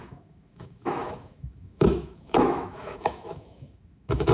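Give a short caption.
Chef's knife chopping a peeled onion on a cutting board: bursts of several quick knife strokes that hit the board, with short pauses between bursts.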